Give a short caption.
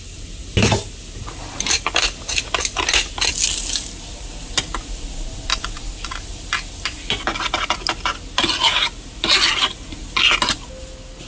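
Metal utensils clinking against a small metal measuring cup while a sauce is mixed.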